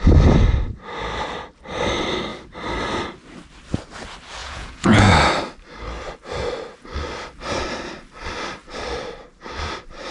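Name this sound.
breathing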